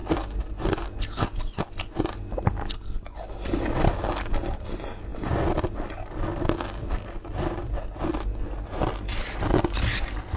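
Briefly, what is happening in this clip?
Close-miked crunching and chewing of frozen matcha ice, a dense run of rapid cracks with no pause.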